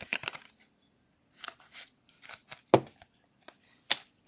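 Trading cards and a clear plastic card sleeve being handled: a string of short scrapes, flicks and clicks as the cards are shuffled and one is slid into the sleeve, with a sharper knock about two and a half seconds in.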